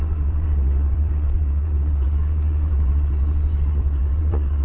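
Steady low rumble of a car's road and engine noise heard from inside the cabin while driving at highway speed.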